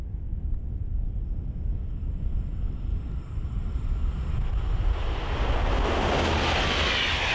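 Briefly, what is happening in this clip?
Fast train passing at speed through snow: a steady low rumble.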